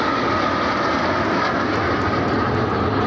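Formation of military jet aircraft flying past: loud, steady engine noise with a high whine held through it.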